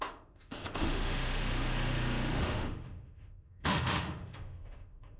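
Power drill driving a self-drilling tek screw into a steel gate frame, running steadily for about two seconds before stopping. Then two short knocks, the second near the end.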